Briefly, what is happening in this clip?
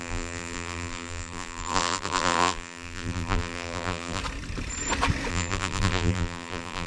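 Mountain bikes rolling fast down a dirt singletrack.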